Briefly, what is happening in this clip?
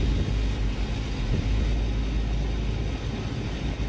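Case IH 1680 combine's six-cylinder diesel engine running steadily, heard from inside the cab, with the threshing machinery being engaged and the rotor brought up to speed.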